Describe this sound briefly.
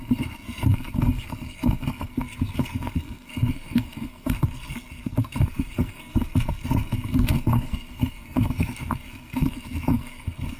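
Lake water slapping and sloshing against a camera riding at the surface, mixed with the splashing of a swimmer's freestyle strokes, in quick irregular low pulses.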